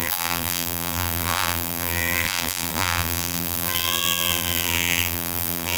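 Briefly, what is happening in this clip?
Young tabby cat meowing repeatedly, about eight short meows, each rising and falling in pitch, with a few faint clicks in between.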